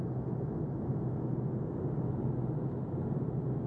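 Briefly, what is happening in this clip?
Steady cabin drone of an MD-87 airliner in cruise, heard inside the cabin next to its rear-mounted Pratt & Whitney JT8D turbofans: rushing air noise over a steady low engine hum.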